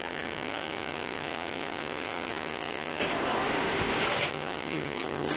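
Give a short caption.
Steady, dense background noise with a low rumble and scattered voices over it.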